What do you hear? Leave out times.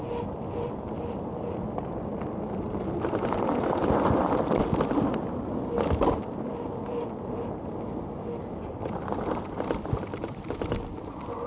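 Electric bike riding along a paved path: a faint steady motor whine over tyre and road noise.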